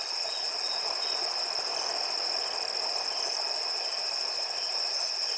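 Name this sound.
insects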